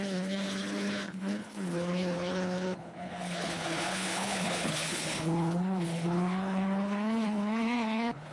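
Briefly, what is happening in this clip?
Rally cars at full throttle on a gravel stage, one after another. The engines rev high, their pitch climbing through the gears and dropping sharply on shifts and lifts, over the hiss of tyres on loose gravel.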